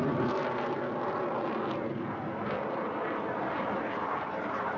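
Jet noise from a US Navy F/A-18 Hornet's twin turbofan engines as it flies a display manoeuvre overhead: a loud, steady rumble that drops slightly about half a second in and then holds level.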